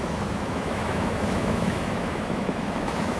Daren Township, Taitung County - Sound of the waves
In the circular stone shore, The weather is very hot
Zoom H2n MS +XY